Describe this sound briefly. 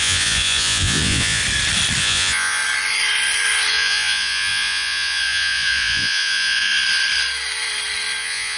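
WORX WG625 cordless power cleaner running with a steady high motor whine and the hiss of its water jet spraying onto the boat.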